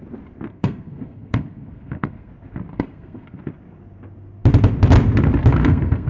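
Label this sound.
fireworks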